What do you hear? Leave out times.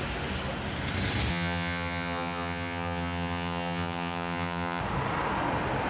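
Road traffic passing at night: several cars going by one after another, each a swell of tyre noise and low engine rumble that rises and fades.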